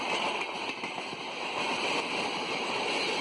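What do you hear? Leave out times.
Express passenger train coaches speeding past at close range: a loud, steady rush and clatter of wheels on the rails.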